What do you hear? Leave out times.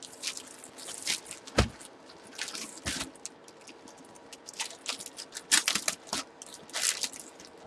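Plastic poly bags crinkling and rustling in irregular bursts as bagged football jerseys are handled and unfolded.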